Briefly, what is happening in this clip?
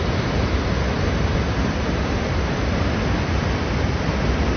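Waterfall plunging into a rock-walled canyon pool: a steady, loud rush of falling water that cuts in and out abruptly.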